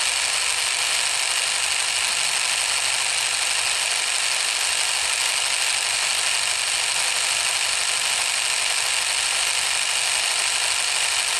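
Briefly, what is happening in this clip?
Miniature model single-cylinder diesel engine running.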